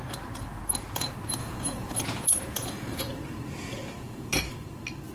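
Irregular light metallic clicks and clinks of small parts on an SU carburettor's float chamber lid being handled and screwed together by hand, the sharpest about halfway through.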